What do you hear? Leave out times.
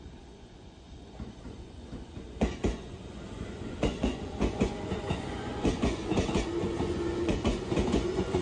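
An orange-striped E233-series Chuo Line commuter train passing close by. Its wheels clack over the rail joints in a long run of sharp knocks under a steady hum.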